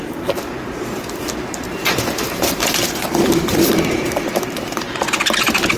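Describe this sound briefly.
Budgerigars feeding at a box of seed: a steady run of small clicks and scratches from beaks picking and shelling seed.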